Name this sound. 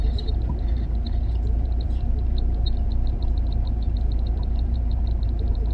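bird chick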